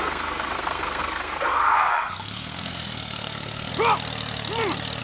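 Tractor engine running, then settling into a steady low idle hum about two seconds in. Short squeaky voice-like sounds come once at the start and twice near the end.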